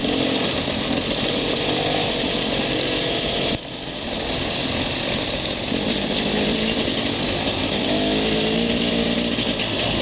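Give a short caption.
Enduro motorcycle engine under way on a dirt track, its pitch rising again and again as it revs up and eases off, with wind rushing over the microphone.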